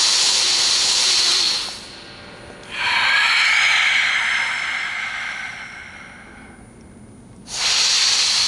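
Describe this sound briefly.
Forceful karate breathing.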